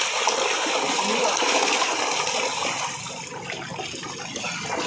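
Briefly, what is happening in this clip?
Many crowded fish thrashing and splashing in the water as a net is drawn in tight around them.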